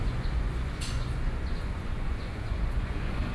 中山區聚盛里, Taipei City - walking in the Street
walking in the Street, Birdsong, Various shops sound, Traffic Sound